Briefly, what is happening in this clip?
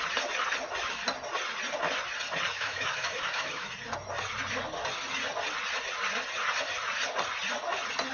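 Metal ladle scraping and clinking around a stainless steel pot while stirring energy drink being boiled down to syrup, over a steady hiss.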